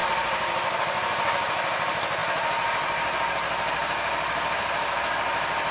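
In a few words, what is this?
motorcycle engine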